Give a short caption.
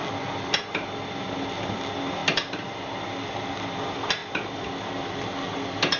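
Screw conveyor (auger) turning in its trough and carrying wood chips toward the boiler.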